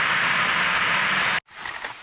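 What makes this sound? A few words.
static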